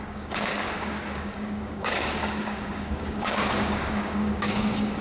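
Badminton racket striking a shuttlecock: three sharp cracks about a second and a half apart, each ringing out briefly in the hall, then two fainter hits near the end.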